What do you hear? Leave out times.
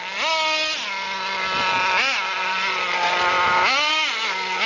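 Tamiya TNX 5.2 radio-controlled truck's small two-stroke nitro engine revving up and down over and over as it is driven, a high whine that rises and falls with the throttle.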